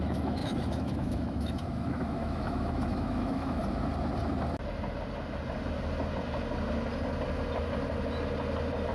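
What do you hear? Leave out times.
Crawler bulldozer's diesel engine working under load as it pushes and backs through dirt, a steady heavy rumble whose pitch rises and falls with the throttle, with clatter from the steel tracks.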